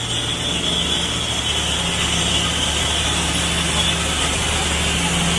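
Air separation plant machinery running in its hall: a steady low hum with an even hiss over it, unchanging throughout.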